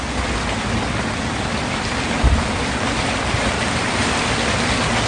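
Hail and rain coming down, a steady even hiss, with one dull thump about halfway through.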